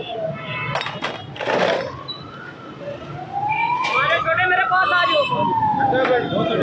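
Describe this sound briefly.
An emergency vehicle's siren wailing.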